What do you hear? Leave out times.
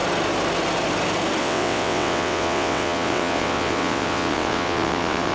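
Automated case-packing line running: a steady, dense machinery noise from the case erector, case packer and conveyor, with a low hum underneath.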